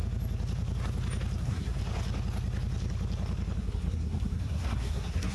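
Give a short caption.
CFMOTO ZFORCE 950 side-by-side's V-twin engine running steadily and loudly, with a few faint knocks over it.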